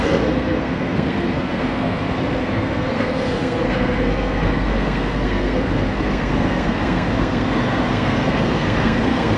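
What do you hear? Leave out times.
Diesel locomotive hauling passenger carriages slowly alongside a station platform.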